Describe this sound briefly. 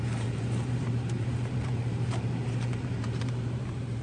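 Steady low hum of supermarket freezer-case refrigeration, with a few light clicks and rustles as a cardboard ice-bar box is taken from the shelf.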